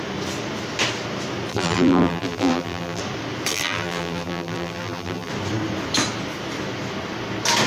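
Knocks and clatters of kitchen utensils, dishes and a knife on a cutting board during food preparation, over a steady background hum. The loudest clatter comes about one and a half seconds in, and there are more knocks near the end.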